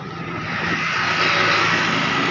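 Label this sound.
vehicle engine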